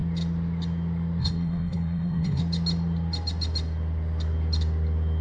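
A steady low hum with short, high-pitched chirps scattered through it, four in quick succession about halfway.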